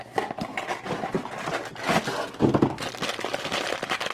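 A cardboard blind box being opened and the black foil bag inside pulled out and crinkled in the hands: a dense, continuous run of crackles and rustles.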